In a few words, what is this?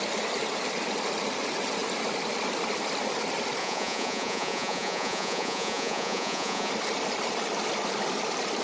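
stream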